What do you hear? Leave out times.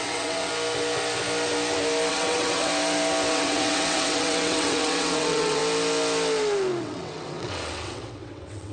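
A modified gas-class 4x4 Ford pickup's engine at full throttle, pulling a weight sled.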